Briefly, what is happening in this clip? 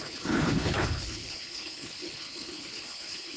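Rustling and scuffing of a person crouching at a woven bamboo door and slipping out through it.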